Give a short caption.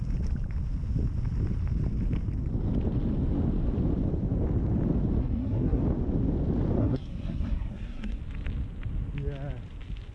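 Heavy wind rush buffeting the microphone of a fast-moving camera.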